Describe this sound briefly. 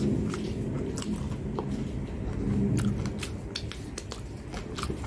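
A person chewing and biting food, with many small wet mouth clicks.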